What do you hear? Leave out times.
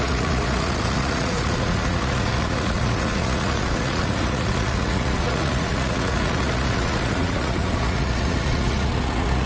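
New Holland farm tractor's diesel engine running steadily with a deep, even hum as it drives along a rocky dirt track, heard close up from the driver's seat.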